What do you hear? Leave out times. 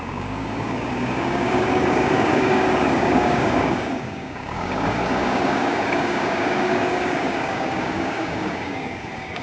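JCB backhoe loader's diesel engine running under load as it drives over loose sand, its pitch rising and falling as the throttle changes, growing louder as the machine comes close.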